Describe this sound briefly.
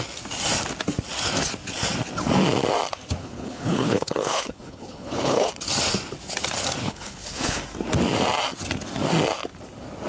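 Close-miked bites of freezer frost.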